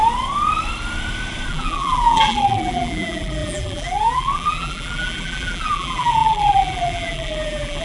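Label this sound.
siren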